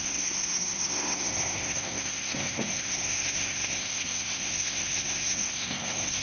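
Stuart S50 model horizontal mill engine running on about 4 PSI, heard as a steady hiss with no clear beat, and a faint click about three seconds in.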